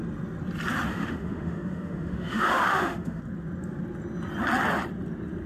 Sound effects > Vehicles
final bus 28
bus, finland, hervanta